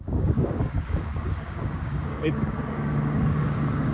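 Street traffic outdoors: a steady low rumble of passing vehicles, with a low engine hum joining about two seconds in.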